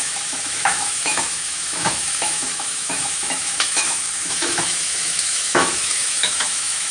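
Sliced carrots, onion and garlic sizzling in a stainless steel saucepan, a steady hiss, while a wooden spoon stirs them, with scattered knocks and scrapes of the spoon against the pan.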